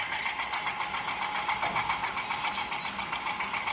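Miniature toy tractor running as it drives along, giving a rapid, even engine-like pulsing of about a dozen beats a second.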